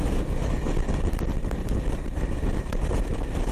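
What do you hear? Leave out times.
Motorcycle being ridden, its engine and road noise under a steady low rumble of wind on the microphone, with a few sharp ticks through it.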